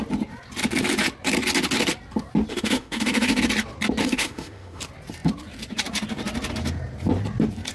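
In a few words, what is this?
sandpaper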